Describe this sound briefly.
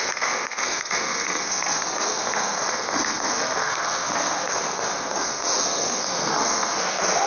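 Table tennis rally.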